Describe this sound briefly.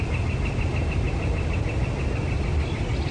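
A high, rapidly pulsing animal trill that runs on without a break, over a steady low rumble.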